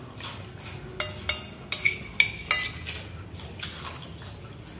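Spoon clinking and scraping against a bowl while eating: a series of light, sharp clinks, most of them in the first three seconds.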